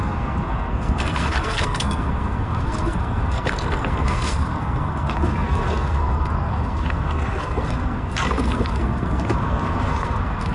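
Kayak paddle strokes in river water: the blade dipping, splashing and dripping in a few short clusters, over a steady low rumble.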